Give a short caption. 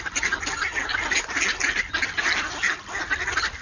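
A large flock of mallards on the water quacking and calling all at once, a dense, continuous din of overlapping voices.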